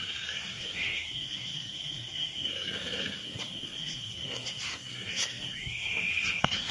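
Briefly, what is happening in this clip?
Crickets chirping in a steady high trill.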